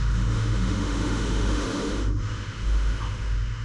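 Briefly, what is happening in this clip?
A steady low rumble.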